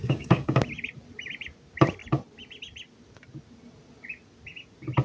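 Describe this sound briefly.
Duckling peeping in quick runs of short, high peeps while it eats.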